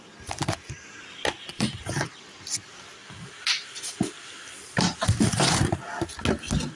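Scattered short clicks and knocks, with a denser run of them from about four and a half seconds in, and near silence between them.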